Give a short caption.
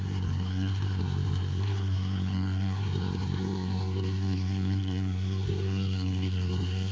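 Suzuki GSX-R 600's inline-four engine idling steadily, running smoothly.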